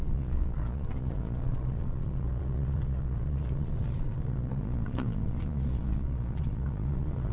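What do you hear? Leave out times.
Inside the cab of a Mercedes-Benz Actros 510 bhp artic truck on the move: the straight-six diesel running under a steady low drone of engine and road noise.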